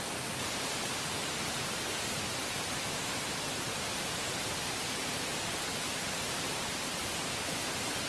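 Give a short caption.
Steady rush of a shallow rocky forest stream: an even, unbroken hiss of running water.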